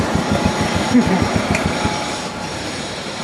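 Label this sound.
rumble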